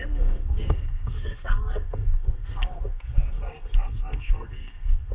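A woman talking over a rough, low wind rumble on the microphone.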